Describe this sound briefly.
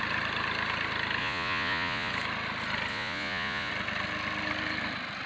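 Massey Ferguson tractor's diesel engine running steadily as the tractor drives with a tine tiller mounted.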